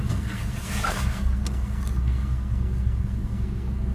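Steady low hum and rumble inside a moving gondola cabin as it rides along the haul rope, with a faint click a little over one and a half seconds in.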